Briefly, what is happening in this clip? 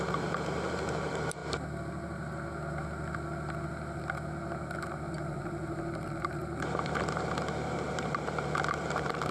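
Dive boat's engine running steadily under way, a constant hum under a rush of noise, with scattered sharp ticks.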